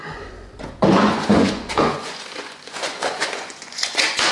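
Cardboard and paper packaging rustling and crinkling as a box is unpacked, with a sharp knock about a second in, then a small paper pouch crinkling in the hands.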